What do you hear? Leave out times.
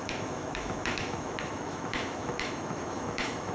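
Chalk clicking against a blackboard while writing: about a dozen short, sharp, irregularly spaced taps as the strokes are made.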